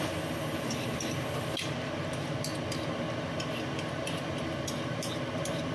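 Vegetable peeler scraping down a carrot in a few short strokes, with one sharper click about two seconds in, over a steady background noise.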